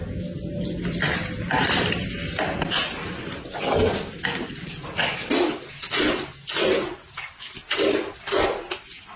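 A person slurping up noodles: a run of short, sharp slurps that start about three and a half seconds in and repeat roughly every half second to second.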